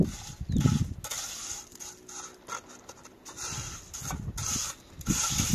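Masonry trowel scraping and spreading cement mortar along the top of a concrete block wall, in irregular strokes that come near the start and again over the last two seconds, with a quieter stretch in between.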